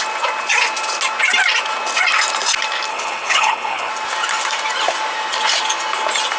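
Sheets of 3-inch hexagon mosaic tile being handled and pressed onto a backsplash: irregular light clicks, taps and scraping of tile against tile and the wall, with a sharper click about two and a half seconds in.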